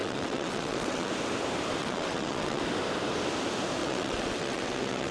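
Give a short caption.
Small waves breaking and washing up a sandy beach: a steady wash of surf that swells gently now and then.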